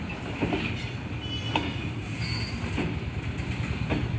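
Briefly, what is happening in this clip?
Freight train of open-top wagons rolling slowly past: a steady low rumble of the wagons.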